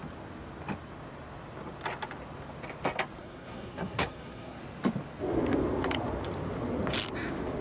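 Scattered sharp clicks and knocks of the plastic tailgate handle panel being handled and seated on the Volvo XC40's tailgate. About five seconds in, a steadier mechanical noise starts as a screw is turned in by a ratcheting screwdriver.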